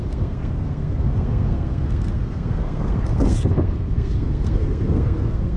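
Wind rumbling steadily on the microphone, with the rustle and clicks of hands handling gear, the clearest just under three and a half seconds in.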